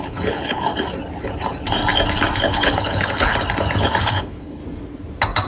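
Mini wire whisk beating an oil marinade in a small ceramic ramekin: faint, rapid scraping and clicking of the wires against the bowl that stops about four seconds in, followed by a couple of sharp taps near the end.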